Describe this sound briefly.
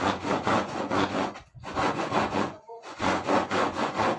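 Hand saw cutting through the wooden slats of an old crib in quick back-and-forth strokes.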